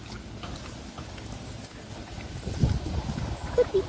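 Footsteps on asphalt under a low rumble of wind on the microphone. The steps get louder about three seconds in, and a brief high squeak comes near the end.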